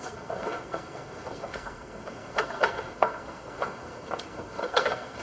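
City background noise with a run of short, irregular clacks and rattles, loudest around two and a half seconds in and again near the end.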